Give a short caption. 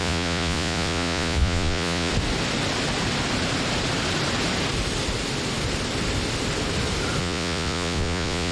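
Steady wind blowing: a dense, even hiss with a low rumble underneath that swells and eases.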